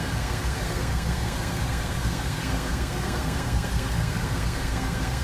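Steady background noise: an even hiss with a low hum underneath, and no distinct event.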